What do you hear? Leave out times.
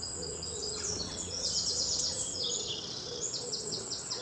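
Woodland songbird chorus.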